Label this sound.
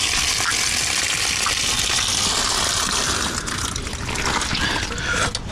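water tap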